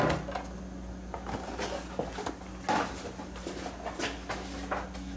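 A carded action figure being handled and set aside: a few sharp taps and clicks of the cardboard card and plastic blister, the loudest about a quarter second in and another near three seconds, over a faint steady low hum.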